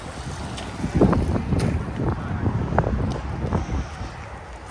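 Wind buffeting a phone's microphone outdoors: an uneven low rumble that rises and falls throughout, with a few brief, faint voice fragments.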